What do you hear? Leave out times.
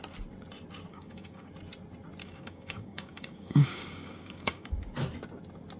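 Scattered light clicks and taps, irregular and soft, as wires are handled and fastened under the screw terminals of a Western Electric 2831 telephone's terminal board.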